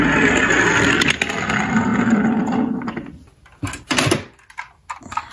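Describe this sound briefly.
Small plastic toy ambulance rolling down a long laminated-board slope.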